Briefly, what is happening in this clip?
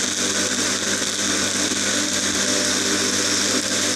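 Marinated pork steaks sizzling in a hot cast-iron grill pan: a steady hiss with fine crackling and the odd sharper pop, over a steady low hum.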